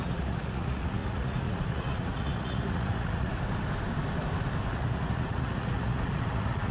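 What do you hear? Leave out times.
Street traffic running steadily, with vehicle horns tooting.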